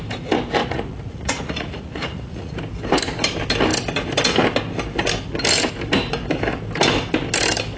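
Socket ratchet wrench clicking in irregular runs while an M6 screw is worked on a metal TV wall-mount bracket, with light metal clinks and rattles from the bracket and tool.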